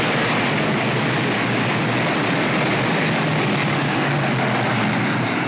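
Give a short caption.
A pack of DIRT Big Block Modified dirt-track race cars, their big-block V8 engines running hard together at racing speed.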